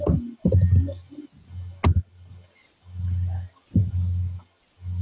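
Computer keyboard and mouse clicks heard over a video call: a few taps early on and one sharp click a little after one and a half seconds in. A low hum cuts in and out in short patches.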